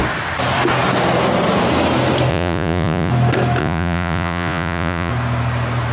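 Footsteps and knocks on old wooden boards while stepping into an abandoned wooden church: a heavy thump just after the start, a few light clicks, and a sharp knock near the middle, over a steady low hum.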